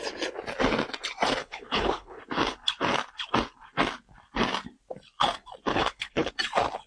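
Crunching of frozen shaved ice topped with passion fruit pulp as it is bitten and chewed close to a clip-on microphone: a quick uneven run of crisp crunches, about two or three a second.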